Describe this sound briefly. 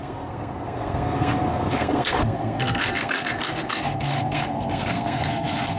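Metal scraping and brushing at weld spots in a truck rear-wheel hub's bearing seat, in several spells of rapid rasping strokes, alternating with the crackling hiss of arc welding as the worn seat is built up with weld beads. A steady electric hum runs underneath.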